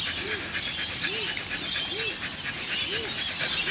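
A dog whining softly: five short rising-and-falling whimpers, about a second apart.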